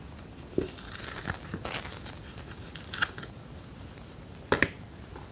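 Soft crackling and tearing of a Rewe Disney sticker packet being torn open by hand, with the sharpest tears about three and four and a half seconds in.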